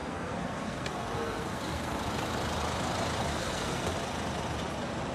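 Road traffic on a city street: a steady wash of passing vehicles that swells slightly near the middle.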